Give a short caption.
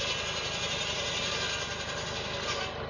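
International Harvester Farmall 140 tractor running steadily, driving a PTO buzz saw whose big circular blade spins with a steady whine.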